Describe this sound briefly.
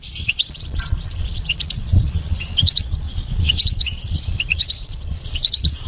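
European goldfinch singing: a continuous run of rapid twittering phrases of short high notes.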